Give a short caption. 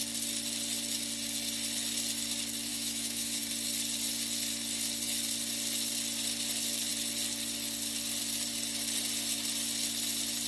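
Steady hiss of heavy rain, heard from inside a moving car, over a constant low hum.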